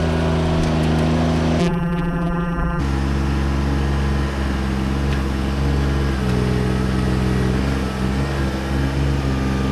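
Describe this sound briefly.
A John Deere 755 compact tractor's diesel engine runs steadily.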